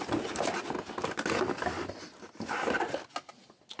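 Cardboard scraping, rustling and knocking as a corrugated cardboard spacer insert is shifted and lifted out of a shipping box; irregular scuffs and light knocks that ease off about three seconds in.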